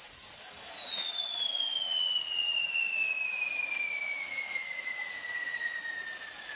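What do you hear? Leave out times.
Fireworks burning on a castillo fireworks tower: a steady hiss of sparking fireworks with two long whistling fireworks.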